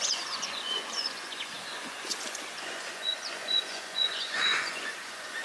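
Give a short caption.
Pasture ambience with small birds chirping repeatedly.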